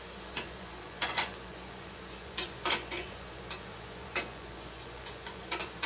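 A metal spoon clinking and scraping against a stainless steel saucepan as chopped garlic is stirred in hot oil. The strokes come irregularly, about a dozen of them, loudest about three seconds in.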